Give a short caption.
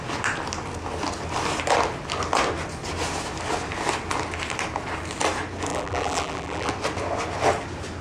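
Crumpled paper crinkling and rustling as it is pressed and packed into a corrugated-cardboard armature, with irregular short crackles throughout.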